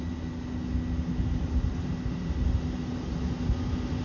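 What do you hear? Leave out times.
JR Central KiHa 75 diesel railcar approaching and drawing into a station: a low diesel rumble with a steady hum that grows slowly louder as the train nears.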